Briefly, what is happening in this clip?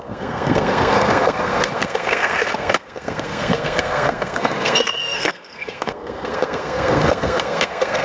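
Skateboard wheels rolling on concrete, broken by sharp clacks of tail pops and board landings several times over, with a few short high squeaks.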